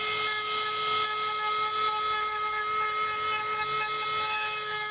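Dremel rotary tool running at a steady high speed with a grinding-stone bit, a constant whine with a grinding hiss over it as the stone sharpens and flattens the edge of a tool-steel knife blade.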